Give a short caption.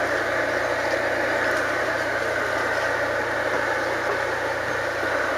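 Steady engine drone running evenly throughout.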